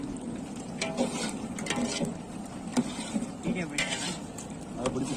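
A long steel ladle stirring chicken pieces in a large aluminium pot, knocking and scraping against the pot about once a second while the chicken sizzles in its masala.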